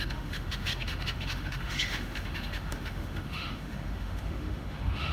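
A flock of black-headed gulls calling repeatedly: many short, harsh cries in quick succession, over a steady low rumble.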